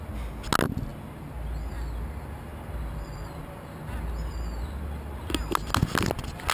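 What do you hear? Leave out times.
Sharp knocks on a GoPro camera housing as a gull handles it with its beak and feet.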